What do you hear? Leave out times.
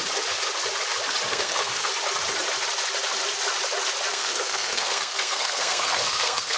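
Water pouring from a rock outlet and splashing down over wet rock, a steady hiss of falling water close to the microphone.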